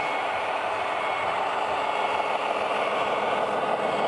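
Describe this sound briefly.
Simulated diesel truck engine sound from a radio-controlled model truck's sound module, running steadily.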